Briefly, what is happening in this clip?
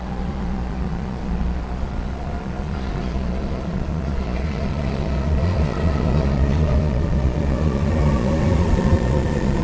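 Singapore MRT train slowing down.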